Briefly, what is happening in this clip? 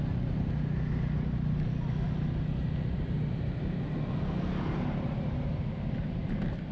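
Riding a motorbike through street traffic: a steady low rumble of wind on the microphone, engine and tyres.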